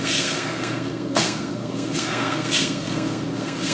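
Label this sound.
martial arts practice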